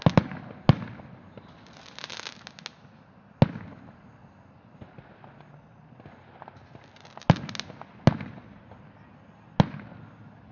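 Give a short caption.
Aerial firework shells bursting.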